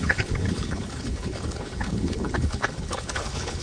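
A flock of mallard ducks feeding on grain scattered on a wooden dock: a few short, scattered quacks and taps of bills pecking at the boards, over a low rumble.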